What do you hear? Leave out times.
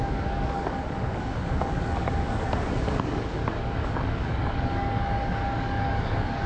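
City street traffic heard from a moving bicycle: a steady mix of car and truck noise with a deep rumble, plus a faint steady tone.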